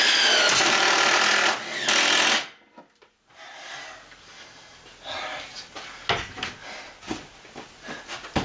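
Cordless drill running at full speed, driving a screw into the wood of an upper cabinet. It is one long run of about two and a half seconds with a brief pause and a short second burst. It is followed later by scattered clicks and knocks of tools being handled against the wood, the loudest near the end.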